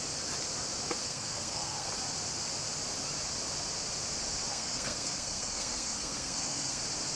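Steady, high-pitched chorus of cicadas, an unbroken shrill buzz that holds level throughout.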